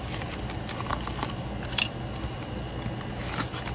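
Paper banknotes rustling and crinkling as they are counted out by hand into a cash envelope, with scattered small clicks and a sharper click near the end.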